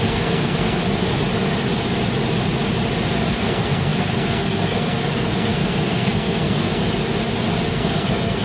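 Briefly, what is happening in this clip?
Waste-tire rubber powder production line running: a loud, steady machinery drone with a few constant hum tones and an even noise over it, unchanging throughout.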